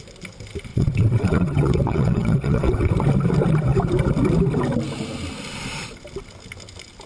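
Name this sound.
scuba bubbles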